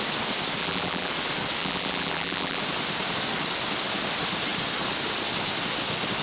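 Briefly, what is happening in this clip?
Supercharged V8 engine of a dragster running on a pit warm-up, heard as a loud, steady wash of noise that overloads the phone's microphone.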